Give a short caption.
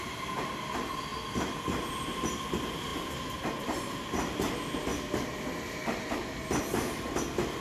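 Taiwan Railway EMU3000 electric multiple unit (twelve-car set EMU3021) pulling out of the station and accelerating past.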